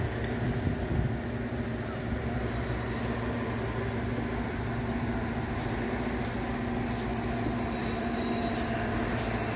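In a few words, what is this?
construction machinery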